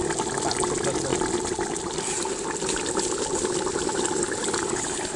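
Mutton curry simmering in a metal pot, a soft steady bubbling.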